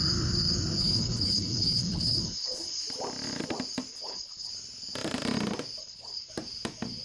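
Night-time crickets chirping steadily in a pulsing high trill, two to three chirps a second. A low rumble under them cuts off abruptly about two seconds in, and a few faint knocks follow.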